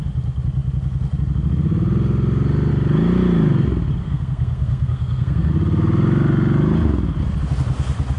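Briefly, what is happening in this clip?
Adventure motorcycle engines running close by, with several rising-and-falling revs as a bike rides up and over a fallen log across a dirt track.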